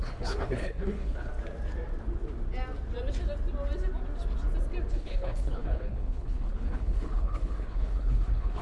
berlin, holocaust monument - unusual acoustics
The Memorial to the Murdered Jews of Europe in Berlin is in many ways an interesting site, with an unusual acoustics when you go inside.